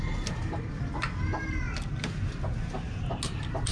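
Scattered light metallic clicks and taps as an aluminium motorcycle side stand is handled and fitted onto its bracket, with the two sharpest clicks near the end.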